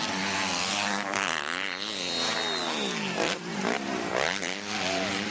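Motocross bike engine revving hard, its pitch swinging down and up several times with the throttle as it works through a corner and over a jump.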